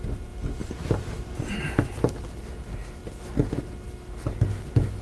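Hands pushing, pulling and pressing a piece of fresh pasta dough on a wooden board: soft, irregular pats and taps.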